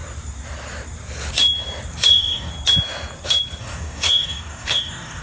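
Metal pipe rail of a chain-link fence being struck with a stick: seven sharp strikes about two-thirds of a second apart, starting about one and a half seconds in, each leaving a short, high metallic ring.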